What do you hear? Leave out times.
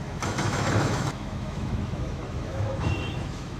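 Bitumen distributor truck's engine running steadily while it sprays prime coat.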